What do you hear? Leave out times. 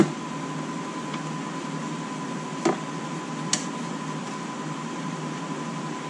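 Scattered metallic clinks and taps of a wrench on the brake line fittings at the front caliper as a brake line is being unthreaded and fitted.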